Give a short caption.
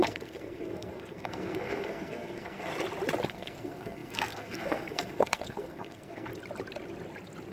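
Small wind-driven waves lapping against shore rocks, with irregular short slaps and splashes of water over a steady wash.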